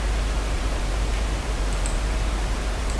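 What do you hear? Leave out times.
Computer mouse clicking: about eight short, sharp clicks scattered through, several in quick pairs, over a steady low hum and hiss.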